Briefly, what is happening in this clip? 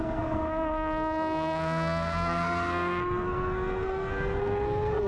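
2023 Kawasaki ZX-6R's 636 cc inline-four engine running continuously at fairly steady revs. Its pitch drifts gently up and down with small brief dips, over a steady low rushing noise.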